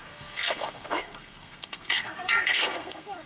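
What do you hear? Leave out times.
Metal spatulas scraping and tossing noodles in a large wok over sizzling heat, in about four separate stirring strokes.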